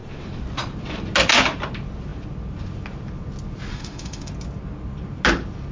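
Objects being handled on a desk: two sharp knocks close together about one and a half seconds in, a run of faint clicks, then another sharp knock near the end.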